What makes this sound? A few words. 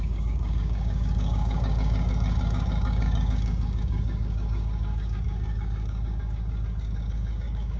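van engine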